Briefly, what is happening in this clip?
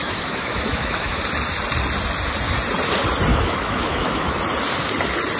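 Fast-flowing river water below a dam, rushing steadily.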